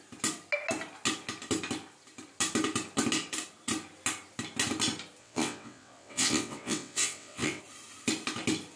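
Popcorn kernels popping in a covered kadai under a glass lid: rapid, irregular sharp pops, several a second, thinning slightly near the end.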